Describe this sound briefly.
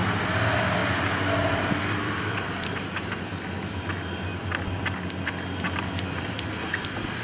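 Jeep Gladiator Mojave pickup driving fast on loose desert sand, its engine running under load with the pitch rising and falling as it accelerates and eases off, over a rushing noise from the tyres and scattered ticks.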